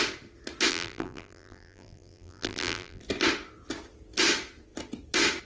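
Kitchen knife chopping garlic cloves on a cutting board: about seven sharp knocks of the blade hitting the board, coming at an uneven pace with a pause of over a second near the start.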